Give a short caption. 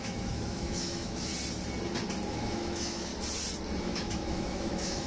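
Sakurai SC-72A screen printing press running.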